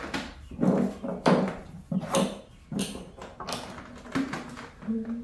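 A quick run of short rustling, knocking handling noises, about two a second for several seconds, as tools are handled and picked out beside the potter's wheel.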